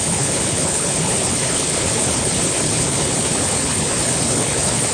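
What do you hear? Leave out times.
Water pouring over the curved spillway of a reservoir tank, a loud, steady rush.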